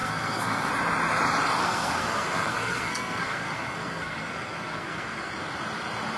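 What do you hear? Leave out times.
Road traffic: cars passing on the street.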